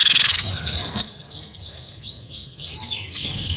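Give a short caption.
Crescent-chested babbler (tepus pipi perak) calling.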